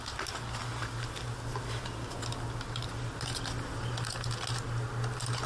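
Light, irregular plastic clicks and taps from a small toy quadcopter being handled, over a steady low hum.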